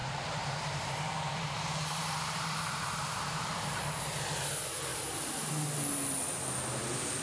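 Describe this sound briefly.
Pilatus PC-12 single turboprop with a five-blade MT propeller at takeoff power: a steady low propeller drone under a rushing noise and a high turbine whine.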